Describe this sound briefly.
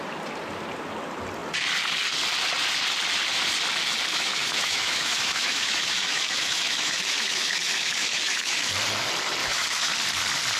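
Fish frying in hot oil in a pan.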